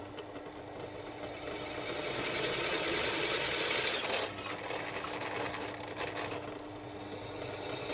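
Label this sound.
angle grinder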